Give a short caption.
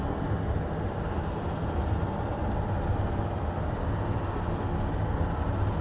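Steady rumble and hum of a cable car cabin in motion along its cable, even throughout with no sudden events.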